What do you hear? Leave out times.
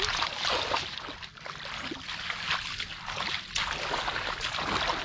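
Irregular splashing and sloshing of shallow muddy water as hands work through it to catch fish.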